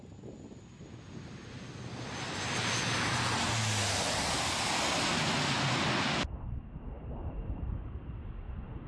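C-130J Super Hercules's four turboprop engines at close range during landing: a high turbine whine over engine noise that builds into a loud rushing roar as the aircraft rolls along the wet highway. The roar cuts off suddenly about two thirds of the way in, leaving wind buffeting the microphone over a low rumble.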